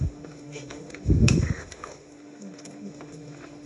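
A spoon stirring and scooping chicken soup in a metal pot, with small clicks and one short, low thump about one and a half seconds in.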